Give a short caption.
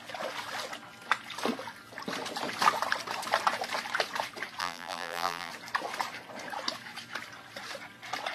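Water splashing and trickling, irregular and continuous.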